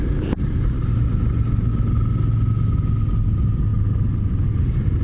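Motorcycle engine running at a steady pace while riding, under a dense rumble of wind and road noise, with a faint whine sinking slowly in pitch. A short knock about half a second in.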